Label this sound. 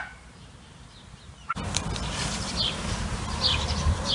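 dog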